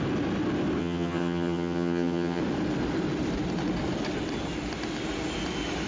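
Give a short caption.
Cabin noise of a Boeing 757-300 taxiing, heard from a seat beside the wing.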